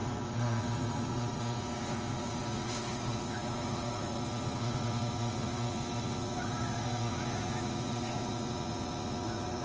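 TIG welding arc burning steadily on steel, a continuous electric hum with many overtones that cuts off with a short click near the end as the arc is broken.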